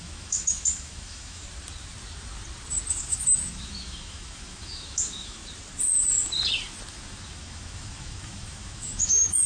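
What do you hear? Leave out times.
Songbirds chirping and calling.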